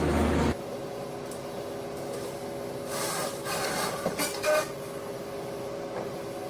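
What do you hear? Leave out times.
Excavator engine and hydraulics running while a Bracke C16 felling head cuts brush and small trees.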